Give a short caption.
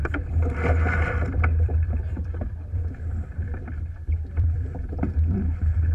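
Alberg 30 sailboat under sail, with water rushing and splashing along the hull and wind buffeting the microphone in a constant low rumble.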